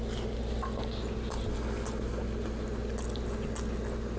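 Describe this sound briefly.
Close-up eating sounds: a crisp Oaxaca-cheese taco shell being bitten and chewed, with crunching and many small mouth clicks.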